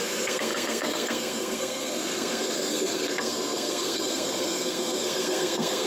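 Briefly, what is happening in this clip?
Carpet scrubbing machine running steadily as it is pushed over carpet, its brush working the pile.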